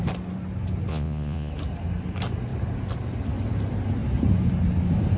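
A car driving at highway speed, heard from inside the cabin: a steady engine and tyre hum, with a few faint, unevenly spaced clicks.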